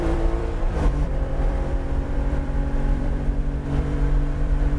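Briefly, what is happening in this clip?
Porsche 911 GT3 RS's naturally aspirated flat-six, heard from inside the cabin, pulling hard under full acceleration.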